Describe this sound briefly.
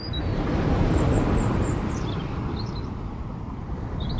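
Birds chirping in short, high calls.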